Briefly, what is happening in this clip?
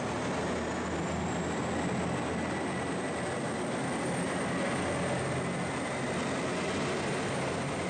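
Diesel limited-express train pulling out of the station and running past.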